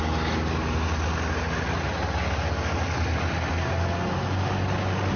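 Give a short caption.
Ski-Doo Expedition snowmobile's three-cylinder four-stroke 900 ACE engine running at cruising speed under the rider.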